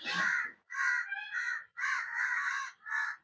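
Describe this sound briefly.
A crow caws repeatedly in short, loud calls.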